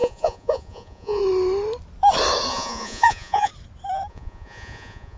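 A man's excited wordless vocalising: a few short yelps, a drawn-out moan that dips in pitch and rises back, then a loud breathy gasp, followed by a few more short yelps.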